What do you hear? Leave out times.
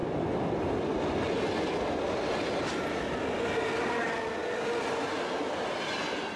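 ED9T suburban electric multiple unit passing close by as it crosses a steel truss railway bridge.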